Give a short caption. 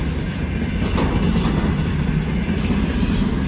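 Freight train of container-laden flatcars rolling past close by: a steady, loud rumble of steel wheels on rail, with many quick clicks from the wheels passing over the track.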